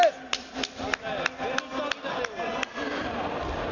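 Sharp, irregular hand claps close to the microphone, a few a second, over the low murmur of a sports-hall crowd. A shouted word trails off at the very start.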